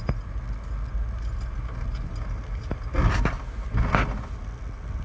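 Car cabin while driving slowly over rough, cracked concrete: low road rumble with small clicks and rattles from the car. Twice, about three and four seconds in, louder rattling bumps as the car lurches over the uneven surface.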